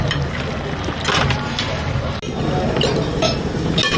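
Metal utensils clinking against a pot and a plate: a few short, sharp clinks scattered through, the loudest near the end.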